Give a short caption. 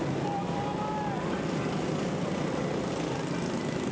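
Small engines running as miniature parade vehicles drive past: a four-wheeler, a low go-kart-style car and little cars.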